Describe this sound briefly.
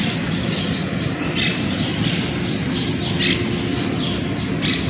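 Many birds chirping, with short high chirps repeating densely throughout, over a steady low background rumble.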